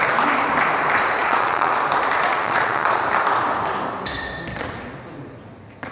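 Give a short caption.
Spectators clapping after a point in a table tennis match.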